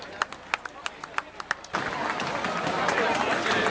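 Footsteps of a pack of runners on a paved street, a quick irregular patter of footfalls. About halfway through the sound changes abruptly to louder crowd voices chattering over the footsteps.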